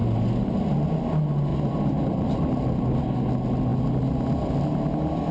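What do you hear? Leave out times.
Turbocharged Volkswagen Corrado race car's engine under hard acceleration, heard from inside the cabin.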